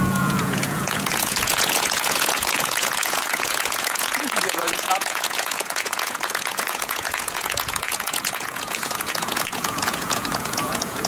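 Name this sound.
applause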